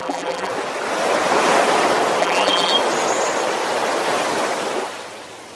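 A rushing noise swells for about four seconds and then fades. A few brief bird chirps sound over it in the middle.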